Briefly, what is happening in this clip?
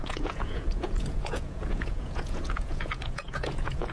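Close-miked, irregular chewing and mouth clicks from a person eating a mouthful of braised eggplant and rice with sour-spicy chicken giblets, along with a spoon scooping from a glass bowl.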